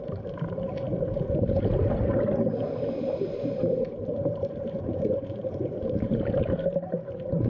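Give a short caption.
Scuba regulator breathing heard underwater.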